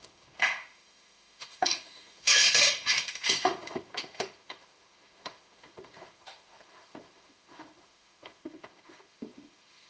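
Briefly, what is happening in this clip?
Steel bar clamps and wooden blocks clanking and knocking as the clamps are set on a glued-down table top.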